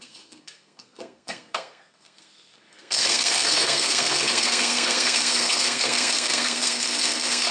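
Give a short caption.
Electric hand blender with its chopper attachment grinding hard, toasted sandwich bread into breadcrumbs, with the bread pieces rattling in the bowl. After a few clicks as it is set up.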